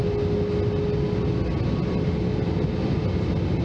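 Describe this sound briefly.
Airliner cabin noise in flight: the steady roar of the turbofan engines and the rushing air, heard from a window seat over the wing. A steady engine hum runs through it, wavering slightly in pitch.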